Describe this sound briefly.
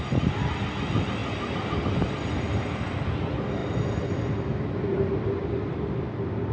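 Class 444 Desiro electric multiple unit pulling away.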